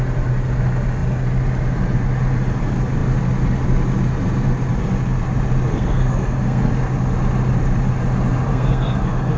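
Steady road noise inside a moving vehicle's cabin cruising on a smooth highway: a constant low engine-and-tyre drone with even rushing noise over it.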